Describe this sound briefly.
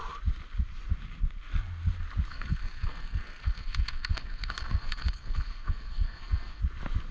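Enduro mountain bike rattling and thudding over a rocky dirt trail at speed, a dense, uneven run of knocks from tyres, suspension and frame hitting stones.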